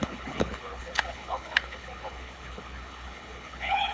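Handling noise from a phone held on a bed: four sharp clicks and knocks in the first two seconds over a low steady hum.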